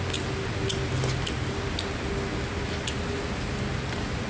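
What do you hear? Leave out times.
Metal spoon tapping and scraping against a nonstick frying pan as fried rice is stirred.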